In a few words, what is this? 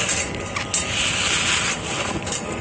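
wire cage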